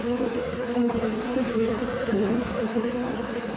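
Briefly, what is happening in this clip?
Honeybees buzzing en masse at the hive entrance, a steady, even hum, as young bees hover and circle on orientation flights. A few soft low knocks are mixed in.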